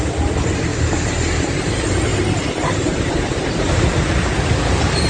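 Busy city street ambience: a steady low rumble of car and van engines in slow traffic, with the noise of a crowd of passers-by.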